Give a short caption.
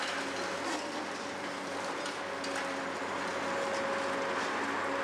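Concrete breaking and rubble falling as a CAT 385B long-front demolition excavator tears down the upper floors of a concrete building: a steady crunching din with scattered sharp cracks, over a faint steady hum.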